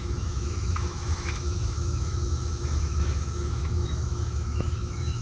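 Insects chirring steadily outdoors, over a low rumble.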